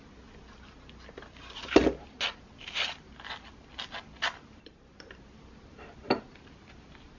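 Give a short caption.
Butter knife scraping butter across crisp toasted bread.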